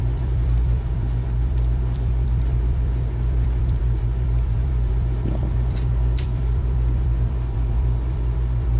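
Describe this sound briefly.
A steady low hum, with a few faint light clicks of a small screwdriver driving a screw into a bracket.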